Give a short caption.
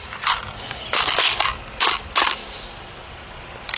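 Smith & Wesson M&P15 AR-15-style rifle being handled by hand: dozens of sharp metallic clicks and clacks from its controls and action, often in quick pairs or small clusters. No shots are fired.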